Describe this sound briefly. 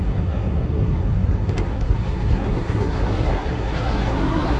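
Busy multi-lane highway traffic passing steadily, a dense low rumble of engines and tyres.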